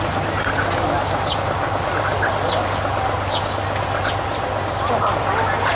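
Birds calling: short, high, falling chirps repeating about once a second over a steady background hiss.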